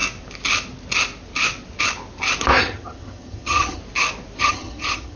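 King C. Gillette double-edge safety razor with a Feather blade cutting three-day stubble in short strokes: a faint, crisp rasp about twice a second, with one sharper click a little under two and a half seconds in. The blade is tugging at the stubble as it cuts.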